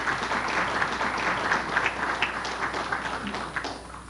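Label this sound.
audience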